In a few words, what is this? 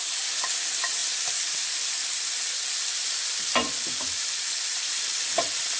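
frying meat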